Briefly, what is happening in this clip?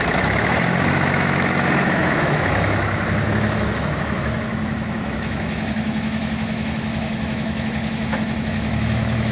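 Powertrac ALT 4000 tractor's diesel engine running while it pulls a trailer loaded with bricks, the engine note rising and falling.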